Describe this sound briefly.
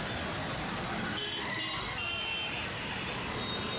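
Steady city street traffic: motorcycles, scooters and auto-rickshaws running past at a junction, with several short high-pitched beeps at intervals.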